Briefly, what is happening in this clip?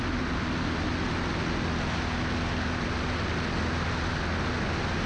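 Cessna 150's Continental O-200 four-cylinder engine and propeller running at steady power in flight, heard from outside under the wing with heavy wind rush over the microphone. It is loud and even, with no change in pitch.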